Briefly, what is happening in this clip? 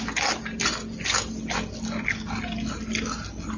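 Close-up crunching and chewing of kerupuk, Indonesian fried crackers, bitten into repeatedly: a dozen or so short, sharp crunches at an uneven pace.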